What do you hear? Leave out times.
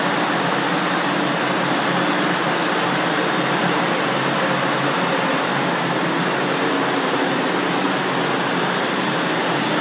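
Steady, loud rush of air from a paint spray booth's ventilation fans running, with a faint low hum underneath.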